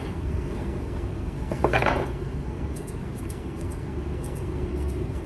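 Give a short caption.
Grooming shears snipping through a Pomeranian's coat in short, crisp cuts, over a steady low hum.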